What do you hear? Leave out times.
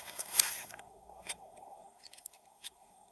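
A thin clear plastic box of clay is picked up and handled, crackling and clicking in short bursts.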